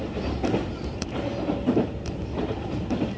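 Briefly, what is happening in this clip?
Train running at speed, heard from inside a passenger car.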